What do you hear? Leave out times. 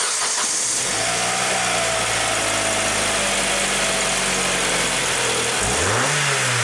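A 2006 Suzuki Forenza's four-cylinder engine running and being revved, heard close up at the exposed timing belt and cam sprocket.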